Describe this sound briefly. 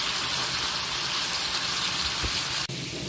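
Beef cubes sizzling in hot oil in a metal pan as a spatula stirs them.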